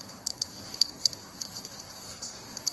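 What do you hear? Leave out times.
Outdoor ambience.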